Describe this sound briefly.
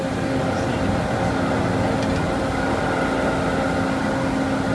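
Milling machine running steadily while a cutter with coated carbide inserts mills Inconel under coolant spray: an even hum carrying a few steady tones.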